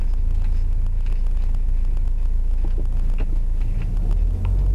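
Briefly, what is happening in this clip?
Steady low rumble of a car idling, heard from inside the cabin.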